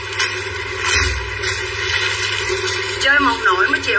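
A voice speaking briefly near the end, over a steady low background hum, with two short knocks in the first second and a half.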